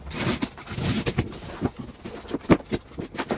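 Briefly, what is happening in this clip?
Large cardboard box being unpacked: packing tape cut with a utility knife and the cardboard flaps pulled open, a run of irregular scrapes, crackles and knocks.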